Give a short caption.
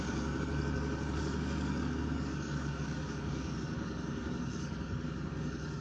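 Large Caterpillar wheel loader's diesel engine running under load as the machine drives, putting out dark exhaust smoke.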